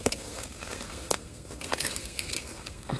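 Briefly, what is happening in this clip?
Dry bamboo leaf litter and brush crackling and rustling underfoot and against the body as a person pushes through undergrowth.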